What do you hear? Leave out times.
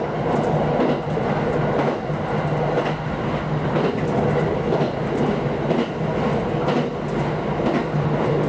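JR East 701 series electric train running along the track, heard from inside the car: a steady running rumble with wheels clicking over rail joints again and again.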